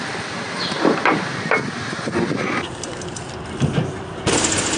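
BMX bike in street riding: two sharp knocks a little over a second in, then a rough scraping noise near the end.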